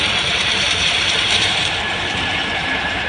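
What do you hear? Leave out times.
Heavy construction machinery engine running steadily.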